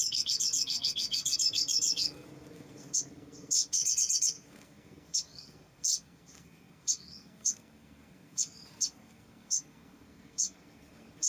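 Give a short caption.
Caged male sunbird singing.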